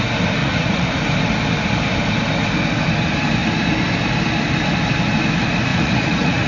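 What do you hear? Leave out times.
A steady low rumble or hum that runs without change.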